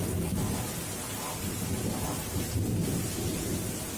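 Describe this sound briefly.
Heavy rain falling steadily.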